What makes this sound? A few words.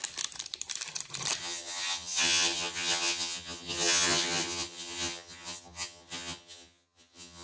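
pack wrapper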